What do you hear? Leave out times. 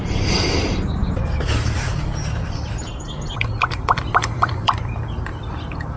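Birds chirping over a steady low hum.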